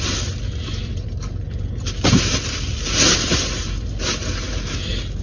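Thin plastic carry-out bag rustling and crinkling in short, irregular handfuls, over a low steady hum inside a car.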